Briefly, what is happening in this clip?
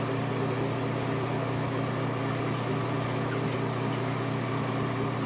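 Steady low motor hum of a bathroom exhaust fan, with a few faint taps as a cat paws a toilet-paper roll on its holder.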